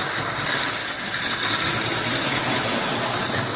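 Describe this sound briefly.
HO-scale model trains running on the layout's track: the Lionel HO GS4 4-8-4 steam locomotive and other trains, their wheels and motors making a steady rolling rattle over the rails.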